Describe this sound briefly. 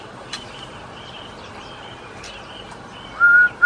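Compound bow shot: a sharp snap of the string on release.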